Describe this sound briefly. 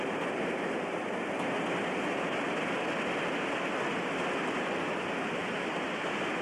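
Class 50 diesel-electric locomotive, with its English Electric 16-cylinder diesel, hauling coaches through the station, heard as a steady mix of engine and rail noise on a camcorder microphone.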